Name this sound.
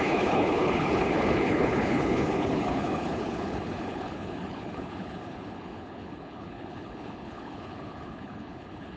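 steam train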